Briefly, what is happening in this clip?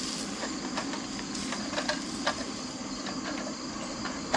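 Spatula scraping and tapping against a frying pan as eggs are scrambled on a portable gas stove, a dozen or so short clicks over a steady low hum.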